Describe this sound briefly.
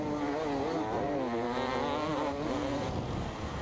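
KTM 250 SX two-stroke motocross bike engine, heard from the rider's helmet, revving up and down as it is ridden over a dirt track.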